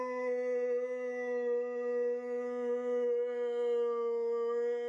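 A man's long, drawn-out "Nooo" cry, held at one steady pitch.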